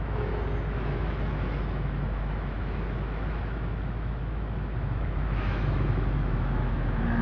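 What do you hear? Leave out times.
Street traffic heard from a moving vehicle: a steady engine and road rumble among motorbikes and cars.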